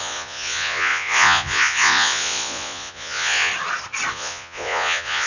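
Sandpaper rubbed by hand over a dried coat of wall primer, in quick, uneven back-and-forth strokes, each a scratchy hiss. The primer is being scuffed to knock off small bumps and fibres before the finish paint.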